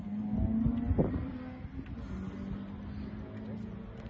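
Rally car engine running hard out of sight, one steady note that sags slightly in pitch and fades after about a second and a half as the car moves away.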